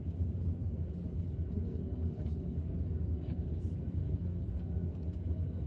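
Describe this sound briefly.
Steady running rumble of a Tokaido Line train, heard from inside a double-decker Green car.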